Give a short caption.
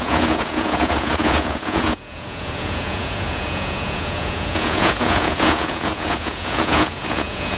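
Running machinery of a rubber extrusion and vulcanization production line: a continuous, even rush of fans and motors with a low hum and a faint steady high whine. It grows louder.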